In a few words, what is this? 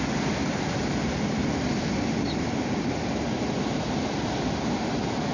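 ocean waves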